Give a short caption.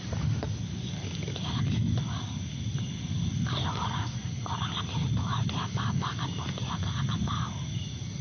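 Plant stems and palm fronds being hacked with a blade.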